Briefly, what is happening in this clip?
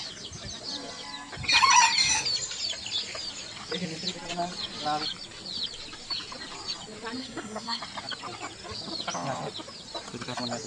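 Chickens clucking.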